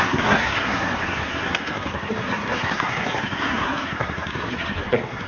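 Steady wash of wind and lapping sea water, with a low rumble underneath.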